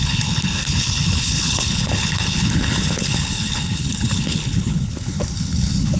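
Small campfire crackling faintly, with scattered irregular pops and one sharper snap about two seconds in, over a low steady rumble.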